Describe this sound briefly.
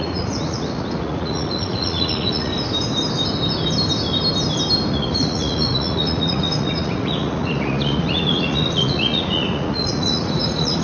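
Songbirds singing.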